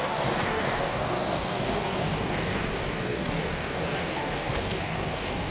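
Mountain creek water rushing and cascading over boulders: a steady, even rush.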